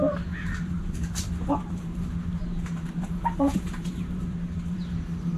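Backyard hens foraging: a short clucking call at the start, then a few sharp pecking taps as a hen pecks at scattered grain. Faint high chirps come near the end, over a steady low hum.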